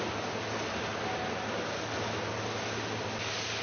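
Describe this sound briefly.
Industrial stir-fry kettle with a motor-driven scraper arm running: a steady machine hum under a dense, even hiss as the ingredients are swept around the hot steel pan, with a couple of brief knocks.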